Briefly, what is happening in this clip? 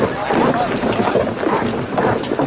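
Horses' hooves clopping on a street among a crowd of people, with voices underneath.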